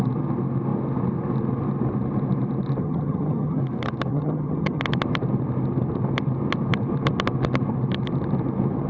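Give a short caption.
Steady wind and rolling-road noise on a road bike's camera microphone at about 32 km/h, with a constant low hum.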